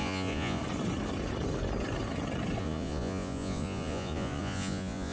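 Kubota MU4501 tractor's four-cylinder diesel engine running steadily as it pulls a loaded trailer.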